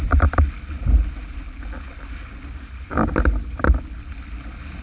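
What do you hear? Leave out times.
Windsurf board sailing fast over choppy water in gusty wind: a steady low rumble of wind on the microphone with irregular thuds and splashes as the board slaps through the chop.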